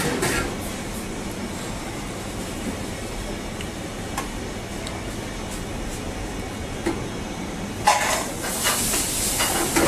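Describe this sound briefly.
Café kitchen background.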